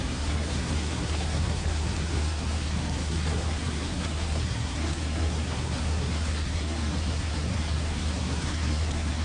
Thunderstorm, Antwerpen
Thunderstorm in the harbour of Antwerp, Belgium. Zoom H2.
Antwerp, Belgium, 10 July 2010